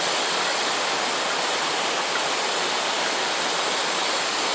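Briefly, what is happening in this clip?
A fast-flowing river rushing over boulders and rapids, a steady, loud rush of water.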